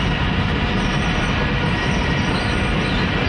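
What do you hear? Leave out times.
Passenger cars of a long train rolling past: a steady rumble of steel wheels on rail.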